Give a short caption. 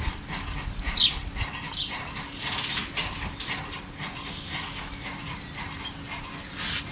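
Domestic ducks feeding from a steel bowl: their bills dabble and tap against the metal in many quick, irregular clicks, with a few short squeaks.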